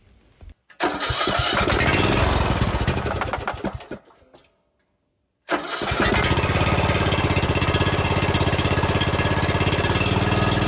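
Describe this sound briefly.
Newly swapped-in Briggs & Stratton Powerbuilt engine on a Husqvarna Rider 13 riding mower.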